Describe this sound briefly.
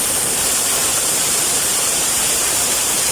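Small garden waterfall: two thin streams of water falling over rocks and splashing into a shallow pool, a steady, even rush of water.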